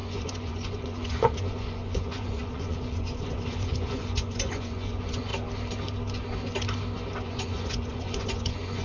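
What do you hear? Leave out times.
Scattered small metallic clicks and rattles of a wrench and screwdriver working on an outboard carburetor, as the two 8 mm fasteners holding the plastic primer-assembly cover are undone and the parts are handled.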